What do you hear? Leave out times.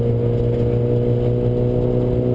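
Opel Astra F GSi Group N rally car's four-cylinder engine heard from inside the cabin, pulling at steady revs with an unchanging pitch over constant road noise.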